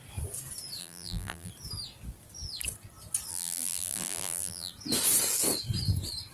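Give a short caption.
Intermittent rustling and knocking as the wooden sticks and netting of a hand-built bird trap are handled, with a few louder bursts. Small birds chirp off and on in the background.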